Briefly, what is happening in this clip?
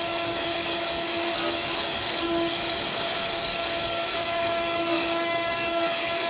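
Mini CNC router's spindle running steadily while its small tapered carving bit mills a relief into a wooden board: a constant high-pitched whine with cutting noise, a lower hum wavering slightly in strength as the bit's load changes.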